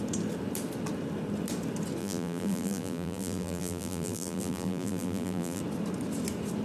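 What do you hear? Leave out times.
Fresh basil being stripped by hand in nitrile gloves, leaves dropping into a stainless steel colander: faint crisp snaps and ticks.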